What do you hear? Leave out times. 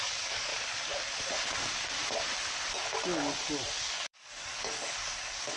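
Chicken pieces sizzling as they fry in a large black wok, with a ladle scraping and knocking against the pan as they are stirred.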